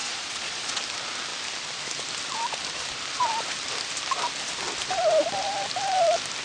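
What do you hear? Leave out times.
Steady rain hissing on the forest's leaves.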